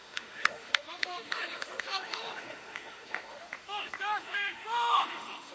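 Voices shouting across a football pitch, several high-pitched calls in the second half. Earlier comes a quick run of sharp, evenly spaced clicks, about three a second.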